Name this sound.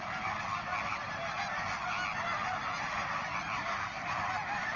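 flamingo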